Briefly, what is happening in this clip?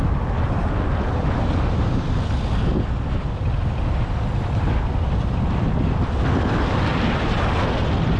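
Steady road-traffic noise with a low rumble and wind buffeting the microphone.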